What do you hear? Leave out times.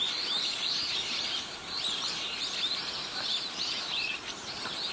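Many small birds chirping and twittering in a continuous, overlapping chorus.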